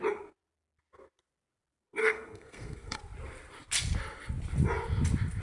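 A dog barking in short bursts, with an uneven low rumble in the second half.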